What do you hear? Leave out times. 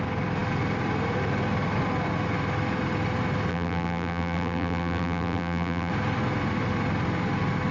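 JR Central 383 series electric train's onboard equipment running.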